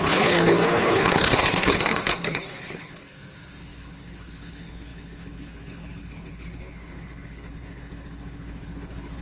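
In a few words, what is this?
sports car engine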